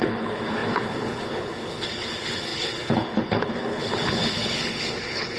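Aerial firework shells bursting: a quick run of bangs near the start, a single bang at about a second and a half, and three more in quick succession around three to three and a half seconds in, over a steady background rush.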